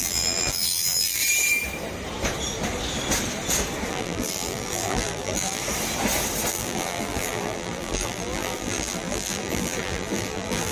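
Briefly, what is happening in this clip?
Freight train wagons rolling past, wheels clacking steadily over the rail joints.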